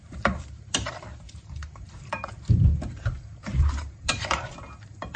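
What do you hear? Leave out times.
Wooden spatula stirring chunks of mutton with onion and leek in a white-coated frying pan: irregular scrapes and knocks of wood against the pan over the meat frying.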